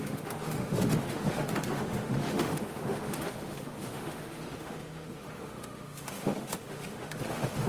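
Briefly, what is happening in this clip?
Peugeot 306 crawling over a rough gravel and stone track: tyres crunching on loose gravel with many small stone clicks and knocks, over the low steady hum of the engine.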